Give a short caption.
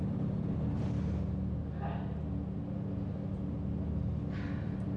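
Steady low machinery hum of a ferry's car deck, heard from inside a small car, with a few sharp clicks and short hissing bursts over it.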